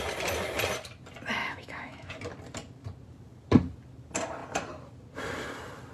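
Prismacolor coloured pencils being sharpened in a pencil sharpener: a rasping grind for about the first second, then fainter scraping and a few clicks.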